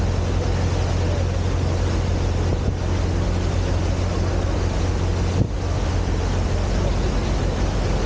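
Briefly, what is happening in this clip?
Boat engine running with a steady low drone under a constant hiss of wind and water.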